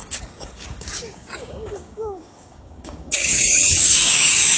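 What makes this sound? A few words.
RC helicopter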